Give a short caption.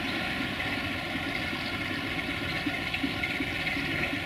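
Romanian 060-DA (LDE2100) diesel-electric locomotive's Sulzer engine running steadily a short way off as it shunts away from its coaches.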